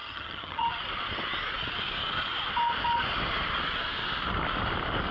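Outdoor ambience by an RC car track: a steady hiss with a short beep about half a second in and a quick double beep about two and a half seconds in, typical of a race lap-timing system as cars cross the line. In the second half the microphone picks up low, rough buffets of wind.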